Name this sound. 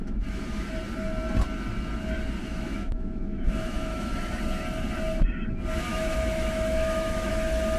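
car wash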